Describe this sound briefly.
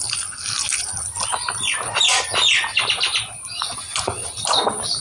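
Close-miked ASMR eating sounds of a person chewing rice and chicken with closed lips: wet chewing and lip smacks, with fingers working the rice on the plate between bites.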